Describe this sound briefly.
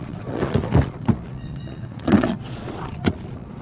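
Cardboard product box being handled and turned over on a table: irregular scrapes and knocks.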